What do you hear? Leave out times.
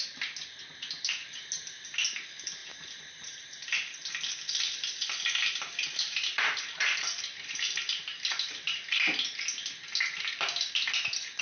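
Ghee sizzling and crackling as it melts in a hot nonstick frying pan.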